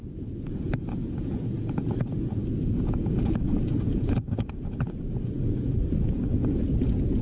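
Wind buffeting the microphone of a mountain bike in motion, a low rumble that grows steadily louder as the bike gathers speed, with scattered clicks and knocks from the bike rattling over the rough trail.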